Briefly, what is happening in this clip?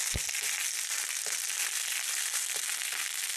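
Whole long green peppers and garlic cloves frying in hot oil in a pan: a steady sizzle with frequent crackles and pops.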